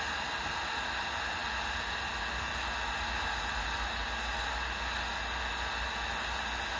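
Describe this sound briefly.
Milwaukee M18BHG-0 18V cordless heat gun running steadily, its fan making an even whir and rush of air with a faint steady whine.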